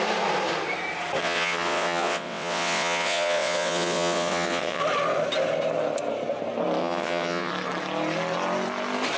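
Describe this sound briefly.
Rally car engines revving hard as the cars power through bends, the pitch climbing and dropping back again and again with gear changes.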